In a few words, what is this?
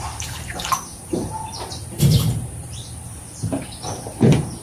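bird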